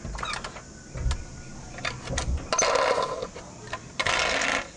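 A toy box truck being picked up off a table and handled: low knocks and small clicks, with two short spells of rubbing and rattling, one about halfway through and one near the end.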